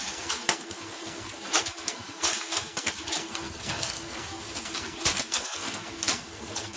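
Repeated sharp splashes and slaps as tuna are jerked out of the water on pole-and-line rods and land on the boat's deck, one to three a second. Under them is a steady hum from the boat and the rush of churning water.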